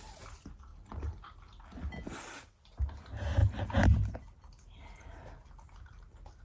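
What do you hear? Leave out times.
Shiba Inu eating, chewing and crunching its food in short bursts.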